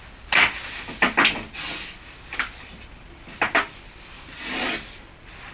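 Long wooden rolling pin knocking and rubbing on a round wooden pastry board as starch-dusted baklava dough sheets are rolled and unrolled: a sharp wooden knock about half a second in, a few lighter knocks after it, and soft rubbing near the end.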